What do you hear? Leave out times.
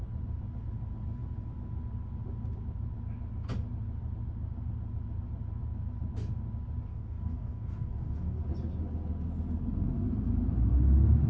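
City bus engine idling, heard from inside the passenger cabin.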